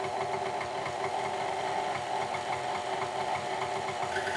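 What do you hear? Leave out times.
Electric stand mixer motor running at low speed, its flat beater creaming butter and powdered sugar in a steel bowl; a steady whine.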